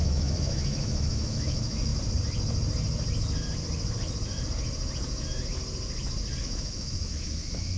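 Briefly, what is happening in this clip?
Steady, high-pitched chorus of insects such as crickets, with a low rumble underneath.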